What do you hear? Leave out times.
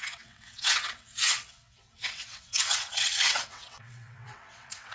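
Curél lip balm packaging being torn open and crinkled by hand: a run of sharp rips and rustles.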